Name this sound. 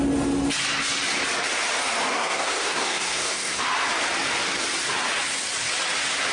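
machinery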